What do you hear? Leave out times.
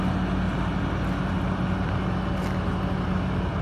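Hitachi ZX350H-3 excavator's diesel engine idling steadily.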